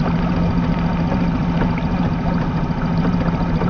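A small boat's motor running steadily, giving a constant hum.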